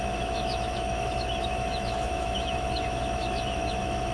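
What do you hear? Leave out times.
Brooder chicks peeping.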